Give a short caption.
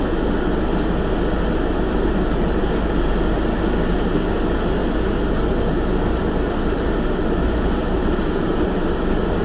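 Motorhome driving slowly across a ferry's vehicle deck: steady engine and rolling noise.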